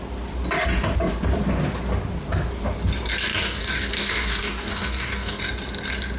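Ice cubes clinking against a glass as a drink is stirred with a straw, a run of light irregular clicks and taps. A faint steady high tone joins about halfway through.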